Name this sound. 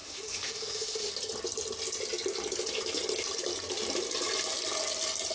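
liquid pouring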